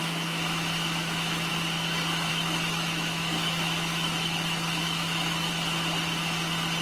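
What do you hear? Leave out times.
Hot air rework station running steadily: a fan hum with a hiss of blown air, heating a circuit board to melt the solder under a small SMD connector so it can be lifted off.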